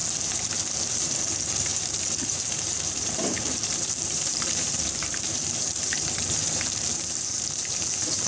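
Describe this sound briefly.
Breaded pieces deep-frying in hot oil in a pan: a steady sizzle with fine crackling.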